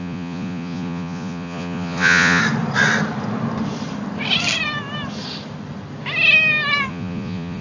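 Two short, harsh crow caws about two and three seconds in, then a cat answering with two drawn-out meows whose pitch slides down, the second the loudest.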